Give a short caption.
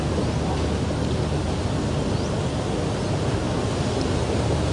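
Steady low rumbling outdoor ambience with no distinct events, with a few faint high chirps over it.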